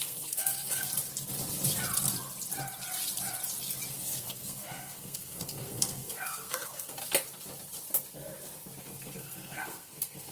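Tap water running into a stainless steel sink as a plastic cutting board is rinsed of soap, with a few sharp knocks of the board and dishes, the loudest about halfway through.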